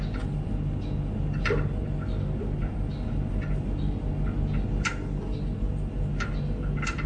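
Light, irregular clicks and taps as fingers handle the underside of a metal TV-cart base, the sharpest about one and a half seconds in and about four and a half seconds in. Under them runs a steady low hum that pulses about three times a second.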